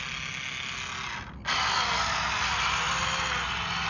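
Small brushed electric motor and propeller of a cheap RC boat, pushed on a 2S battery, whirring at speed. About one and a half seconds in it drops out briefly, then comes back louder at full throttle. It runs unevenly and keeps the boat from planing, which the owner calls "not happy".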